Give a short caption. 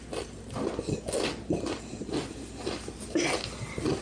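Spicy Doritos chips being crunched and chewed in a man's mouth close to the microphone, an irregular run of small crackly crunches, with a few louder puffs of breath blown out through pursed lips against the heat.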